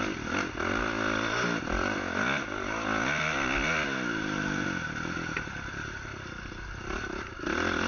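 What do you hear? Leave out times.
Honda CRF450 dirt bike's single-cylinder four-stroke engine revving up and down repeatedly as it is ridden hard along a trail, heard from on board, with rattling and clatter from the bike over rough ground.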